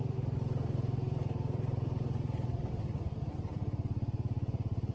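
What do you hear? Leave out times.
The 440cc engine of a home-built side-by-side buggy running steadily under load while driving along a dirt track, heard from the driver's seat.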